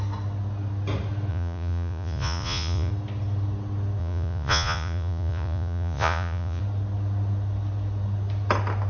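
Several sharp clinks and knocks of china bowls and a spoon being set down beside a pot on a glass-top cooktop, the loudest about four and a half seconds in, over a steady low electrical hum from the cooktop heating the pot of water.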